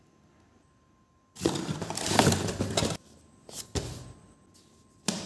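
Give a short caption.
Cardboard shipping box being opened and handled by hand: a series of short bouts of tape tearing, cardboard scraping and packaging crackling, with quiet gaps between them.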